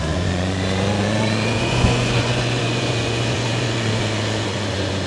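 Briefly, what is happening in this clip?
Honda CBR650R's inline-four engine pulling away.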